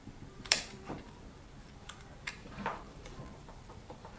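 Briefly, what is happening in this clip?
Sharp clicks and crackles of a stiff strip of stator slot-insulation paper being folded and creased by hand.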